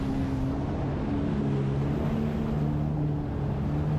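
Jet ski engine running steadily at speed, its pitch shifting slightly, under a constant rush of wind and water spray.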